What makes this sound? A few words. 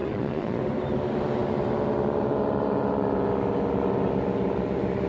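propeller airplane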